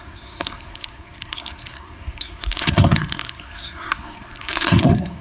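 Crackling and small clicks of a large prawn's shell and head being pulled apart by hand, with two louder, low-pitched sounds, one about two and a half seconds in and one near the end.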